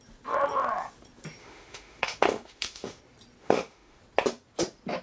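A dog breaking wind: one short, rough fart about half a second in. It is followed by a run of short sharp taps and knocks.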